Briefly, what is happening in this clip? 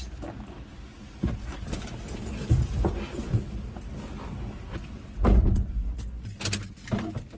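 A person climbing into the driver's seat of a small van: keys jangling, clothing rustling and small knocks.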